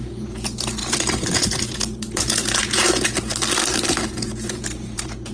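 Shiny foil wrapper of a Panini Phoenix football card pack crinkling as it is torn open and crumpled by hand. The crackle starts about half a second in, is loudest in the middle and dies down near the end.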